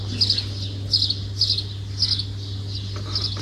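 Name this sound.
bird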